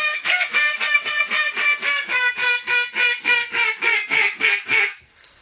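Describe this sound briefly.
Duck call blown in a hail call (high ball).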